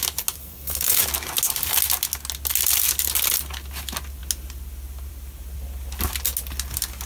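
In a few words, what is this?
plastic wrapper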